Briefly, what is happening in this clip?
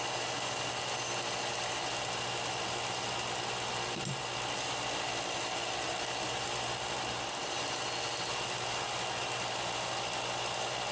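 A small motor running steadily with a constant whining hum.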